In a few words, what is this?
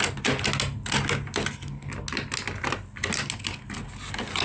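toy train track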